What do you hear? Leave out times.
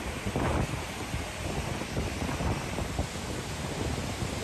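Steady, loud rush of the Gullfoss waterfall pouring into its canyon, with wind gusting on the microphone.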